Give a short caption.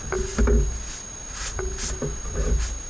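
Cloth rag wiping oil off the metal blades of a pair of hand clippers.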